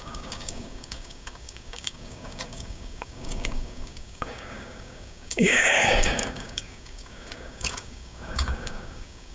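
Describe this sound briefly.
Hard plastic model kit parts being handled and pressed together: a run of small irregular clicks and taps.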